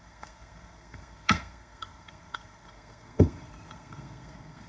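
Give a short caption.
Light knocks and taps on a kitchen work surface as bread dough is rolled out.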